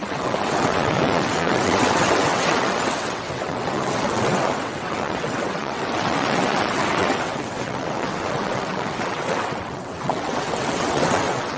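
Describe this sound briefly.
Ocean surf: waves breaking and washing up a beach.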